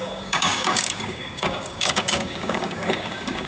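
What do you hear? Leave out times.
Socket ratchet clicking in short irregular bursts, with metallic taps, as the bolts holding the diesel fuel filter to its bracket are undone.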